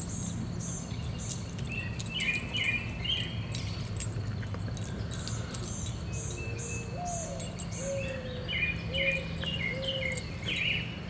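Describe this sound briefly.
Wild birds singing outdoors: several songbirds chirping in repeated short phrases.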